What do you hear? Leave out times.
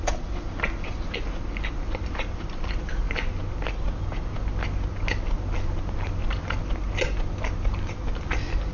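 Close-up chewing of a flaky baked pastry, with many small, irregular crunches and crackles of the crisp crust.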